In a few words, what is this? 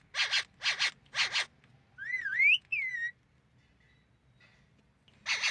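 parakeet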